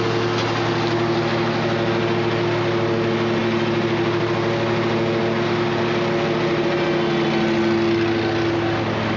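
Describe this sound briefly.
Small engines running steadily.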